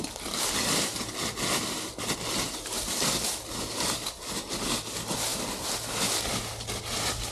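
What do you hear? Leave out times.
Irregular rustling and crackling of dry brush or ground cover being disturbed, in uneven strokes, over a faint steady low hum.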